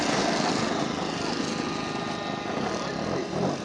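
Radio-controlled model airplane's engine running steadily at low power on the ground after landing.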